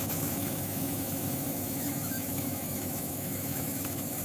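Steady hum of a fume extractor fan and computer cooling, the loudest part, with the JPT M8 fiber laser marker's own quiet engraving sound as it removes the paint coating from a lighter.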